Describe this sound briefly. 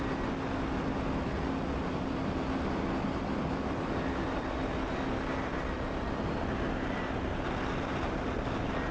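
Motorcycle cruising at highway speed, around 100 km/h: a steady engine hum under constant wind rush over the microphone.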